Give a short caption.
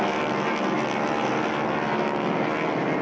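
Formation of propeller airplanes flying overhead: a loud, steady drone of several engines together, their pitches drifting slightly against one another.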